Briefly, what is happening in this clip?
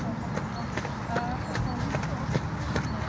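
Hoofbeats of a ridden horse trotting on an all-weather arena surface: a run of sharp, irregular clicks over a steady low rumble.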